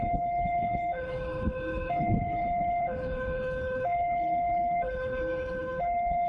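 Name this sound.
crossing alarm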